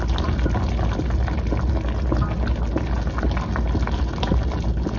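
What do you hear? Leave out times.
Chicken and artichoke hearts simmering in broth in a stovetop pot, bubbling steadily with many small pops.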